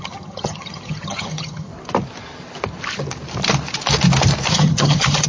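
A catfish held at the side of a small boat thrashes and splashes in the water, with knocks against the boat. The splashing is sparse at first and gets loudest and busiest in the second half.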